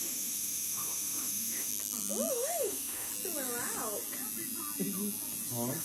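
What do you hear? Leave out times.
Electric tattoo machine buzzing steadily as the needle works lettering into the skin of a forearm.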